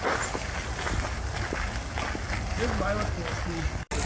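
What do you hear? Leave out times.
Footsteps and wheels crunching on a compacted crusher-dust gravel path over a steady low rumble, with faint voices.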